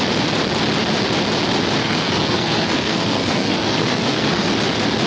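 Steady background noise of running machinery: an even rush with no distinct knocks, tones or changes.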